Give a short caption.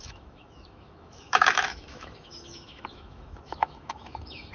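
Cordless drill-driver backing out screws.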